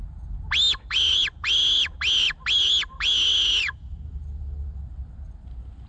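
Fox-hunting predator call (chamariz) blown as a lure: six high-pitched cries in quick succession, the last one drawn out, then they stop. A steady low wind rumble runs underneath.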